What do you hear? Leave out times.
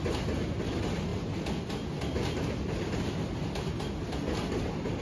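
A New York City Subway train of R160 cars passing close by: a loud, steady rumble of steel wheels on rail, with repeated clacks as the wheels cross the rail joints.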